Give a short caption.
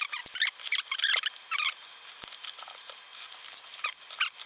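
Plastic bag and bubble-wrap packaging crinkling and rustling as it is cut and pulled open by hand, in quick irregular bursts with a few light clicks between them.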